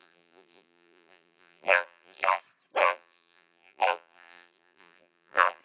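Boxer dog barking at a crayfish: five short, sharp single barks, spaced unevenly over a few seconds.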